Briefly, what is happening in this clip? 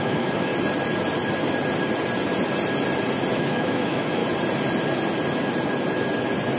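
Tea-processing machinery running steadily in a CTC tea factory's fermenting section: a dense, even machine noise with one steady high whine over it.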